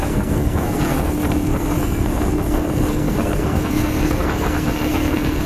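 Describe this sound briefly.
Small motorcycle riding along at a steady pace, its engine running under a constant rush of wind on the microphone.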